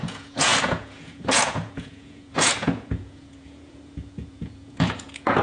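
A hex key turning a T-slot bolt to lock an MDF sheet to a CNC router's T-slot frame: four short scraping strokes about a second apart, then a few fainter ticks near the end.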